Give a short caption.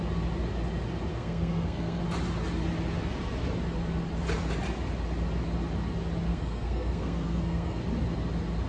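Washington Metro Red Line subway train running through the station with a steady heavy rumble.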